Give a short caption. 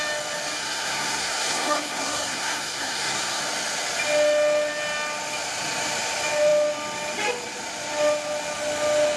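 CNC router spindle cutting a relief carving into a wooden door-frame board: a steady whine with hissing cutting noise as the bit works through the wood.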